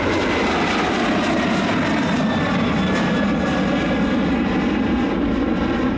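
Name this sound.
jet airliner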